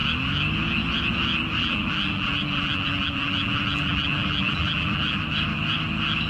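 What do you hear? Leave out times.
Dense chorus of frogs calling from flooded rice paddies, a fast, continuous pulsing croak.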